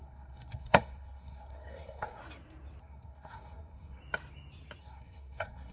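Kitchen knife slicing fresh ginger on a wooden cutting board: irregular knife taps against the board, the loudest about half a second in.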